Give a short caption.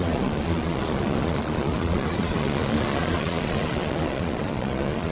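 Rough sea surf breaking and washing up onto a pebble beach.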